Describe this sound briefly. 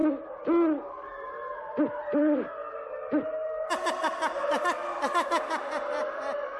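Eerie intro soundtrack.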